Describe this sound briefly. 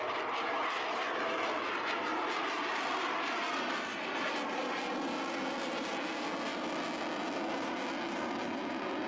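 Twin General Electric F404 jet engines of a CF-18 Hornet in full afterburner, a loud steady roar as the fighter flies overhead.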